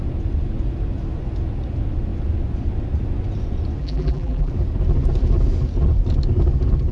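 Steady low rumble of a car driving on a snow-covered road, as heard from the dashcam inside the cabin: engine and tyre noise, growing a little louder in the second half, with a few faint ticks.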